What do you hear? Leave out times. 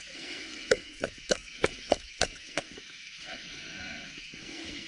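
A steady high chorus of night insects and frogs, over which come handling knocks and clicks as a flathead catfish is unhooked from a limb line in a boat.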